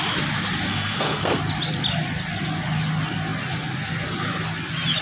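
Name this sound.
bird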